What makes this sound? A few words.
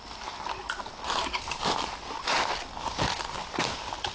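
footsteps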